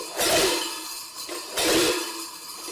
M.Lampis - Mamuthones (carnival) for udo noll
Mamoiada Province of Nuoro, Italy